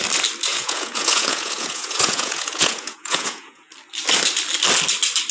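Cellophane gift wrap and plastic snack packets crinkling and rustling as hands dig through a gift basket, with a brief lull about three and a half seconds in.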